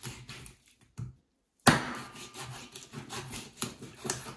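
A raw goose being handled on a wooden cutting board: a sharp thump against the board about two seconds in, then rubbing and scraping with a few knocks.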